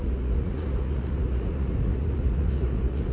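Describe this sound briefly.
Steady low rumble of wind and open-air ambience on a GoPro microphone, muffled, with faint distant voices now and then.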